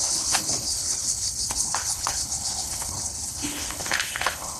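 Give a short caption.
Insects chirring steadily in a high, evenly pulsing drone, with about a dozen sharp, scattered clicks as a plastic toy pistol is handled.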